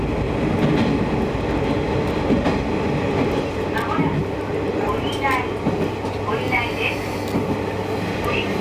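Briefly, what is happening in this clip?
Sanriku Railway diesel railcar running through a tunnel, heard inside the passenger car: a steady, loud rumble of wheels and engine.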